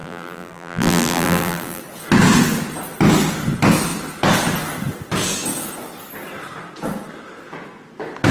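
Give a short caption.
Gloved strikes landing on a hanging heavy bag.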